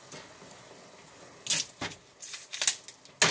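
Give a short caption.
Plastic wrapper on a block of cheddar cheese crinkling and tearing in short, irregular snaps and crackles as it is picked and pulled at. The wrapper is stubborn and will not open easily.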